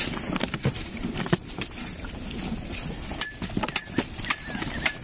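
Many short, irregular, crisp crunches of fleshy cactus pads (palma): a knife slicing pads over the feed trough while cattle chew the cut pieces.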